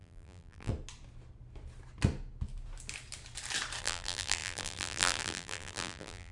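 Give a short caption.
Plastic wrapper of a trading-card cello pack being torn open and crinkled by hand, in two spells of crinkling with a quieter stretch between that holds a couple of soft clicks.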